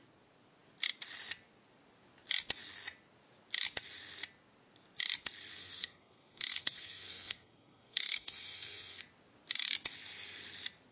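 Early Automatic Electric rotary dial dialed digit after digit, 2 up to 9, into a dial pulse analyzer: each time the finger wheel is let go it whirs back to rest under its governor, pulsing out the digit. About eight returns, each a little longer than the last as the digits climb.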